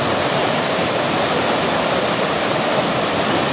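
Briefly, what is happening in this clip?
Water from a large fountain cascade pouring steadily as a broad curtain into a stone basin, with smaller jets splashing into the pool: a constant, even rush.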